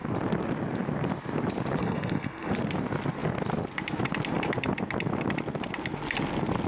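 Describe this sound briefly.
Wind rushing over the microphone of a camera mounted on a moving bicycle.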